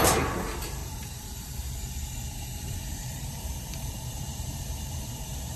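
A steam boiler's gas burners firing, a steady low rumble with a faint hiss over it. A brief loud noise sounds at the very start.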